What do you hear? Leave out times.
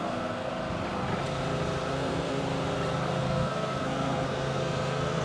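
Small gasoline engine of a hydraulic rescue tool's power unit running steadily, driving the Jaws of Life during a vehicle extrication.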